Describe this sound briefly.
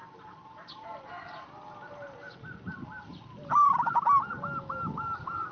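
Zebra dove (perkutut) cooing: repeated phrases of rapid rolling notes.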